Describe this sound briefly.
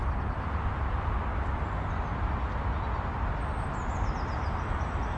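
A golf driver strikes a ball off the tee.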